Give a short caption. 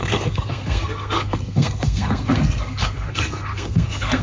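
A St Bernard and a chow chow wrestling: dogs panting and scuffling, with irregular short sharp noises from the tussle.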